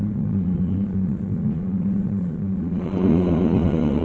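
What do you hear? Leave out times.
Standing diesel-hauled passenger train idling: a steady low engine hum.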